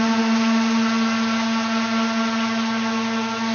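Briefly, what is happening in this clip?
Domino joiner running.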